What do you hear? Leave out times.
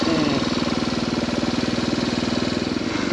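Suzuki DR650's single-cylinder engine running as the bike is ridden, the note easing off and picking up again a few times with the throttle.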